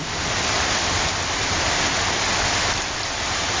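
Steady rain falling, an even hiss at a constant level.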